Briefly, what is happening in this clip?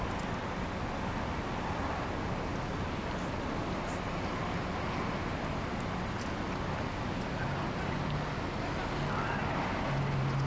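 Steady background rumble of distant road traffic.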